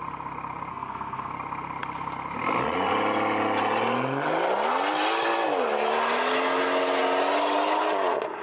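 Tuned Alfa Romeo Giulia's four-cylinder engine idling, then, about two and a half seconds in, accelerating hard with its revs climbing. The pitch dips briefly about five and a half seconds in, rises again, and the sound falls away sharply near the end as the car drives off.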